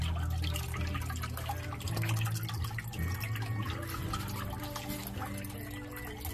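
Water trickling and dripping in a small reptile-enclosure pond over a steady low hum, with one sharp click near the end.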